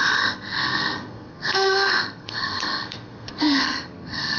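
A young woman gasping in pain, a run of short sharp breaths, two of them breaking into a brief voiced 'ah', as a medicinal plaster is pressed onto her sore back. A few faint clicks come in the middle.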